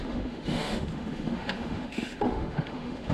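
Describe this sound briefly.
A Trek Fuel EX 8 full-suspension mountain bike riding a dirt trail.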